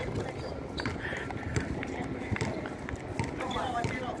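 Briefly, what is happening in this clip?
A basketball bouncing on an outdoor concrete court, dribbled in a series of sharp, irregularly spaced bounces, with players' voices calling out now and then.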